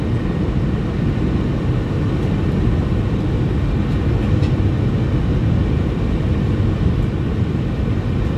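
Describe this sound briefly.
Steady cabin noise inside an Airbus A320-232 in flight: an even low rumble of airflow and its IAE V2500 engines, heard from a forward window seat.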